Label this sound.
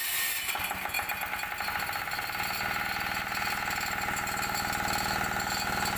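diesel engine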